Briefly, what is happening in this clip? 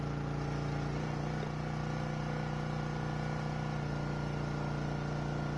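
Champion 27-ton log splitter's small gas engine running steadily while the hydraulic ram splits firewood rounds.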